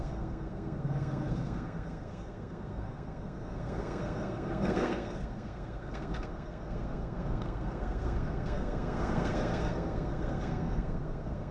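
Road and engine noise of a semi truck driving, heard from inside the cab, with a steady low hum. Scattered short knocks and rattles come through it, the loudest about four and a half seconds in.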